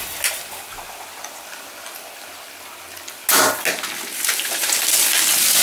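A single sharp bow shot a little past halfway through, the arrow striking a feral hog, with a smaller click just after. Then the hogs bolt, a rising scuffle of hooves and rustling on the dirt and brush.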